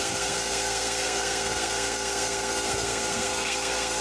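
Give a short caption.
Air plasma cutter, running at 38 amps on 75 psi air, cutting steel plate.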